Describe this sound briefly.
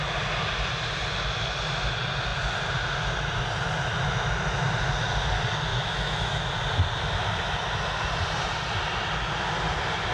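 Gulfstream V business jet's two Rolls-Royce BR710 turbofans running steadily as the jet taxis. The engine noise holds at an even level throughout.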